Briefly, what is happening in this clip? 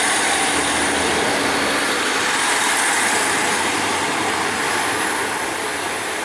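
Class 150 Sprinter diesel multiple unit pulling away from the platform close by: underfloor diesel engines under power.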